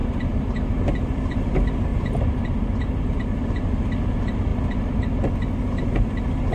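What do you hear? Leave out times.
Semi-truck diesel engine idling steadily, heard from inside the cab.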